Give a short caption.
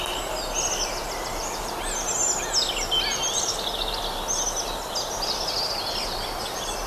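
Many small songbirds singing and calling at once, a dense stream of chirps and trills, over steady background noise.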